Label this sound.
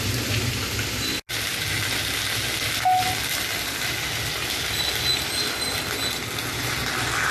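frying food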